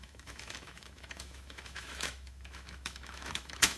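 A sheet of paper rustling and crinkling softly as it is folded to tip mixed mineral powder into a beaker, then a quick run of loud crackles about three and a half seconds in.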